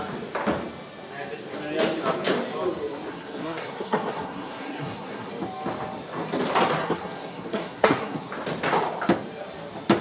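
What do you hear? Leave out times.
Foosball play on a Rosengart table: repeated sharp clacks of the ball being struck by the plastic men and hitting the table walls, with the rods knocking as they are slammed and spun, over background voices.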